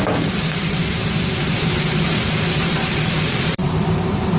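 Beef liver and sliced onions sizzling in oil in a frying pan, with a few clicks of the spatula against the pan at the start and a steady low hum underneath. Almost four seconds in the sound cuts to a duller, quieter bubbling as the liver simmers in the water it has released.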